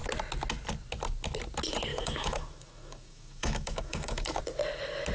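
Fast typing on a computer keyboard: a faint, quick run of key clicks, a pause of about a second near the middle, then another run of clicks.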